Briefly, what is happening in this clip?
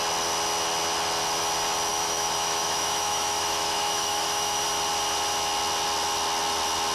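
Harbor Freight McGraw 3-gallon, 1/3 HP oil-free pancake air compressor running, filling its empty tank toward 60 PSI. A loud, steady motor-and-pump drone whose pitch sinks slowly as the pressure builds.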